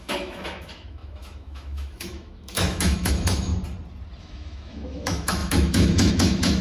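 Hammer tapping a screw with its wall plug into a drilled hole through a cabinet hanging rail into the wall: a few light taps, then from about two and a half seconds in quick runs of strikes, the last and loudest about five a second.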